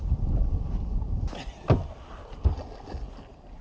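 Two sharp knocks on a boat's deck, about three-quarters of a second apart, the first the loudest, as a person shifts from crouching to kneeling over the side; a low rumble comes before them.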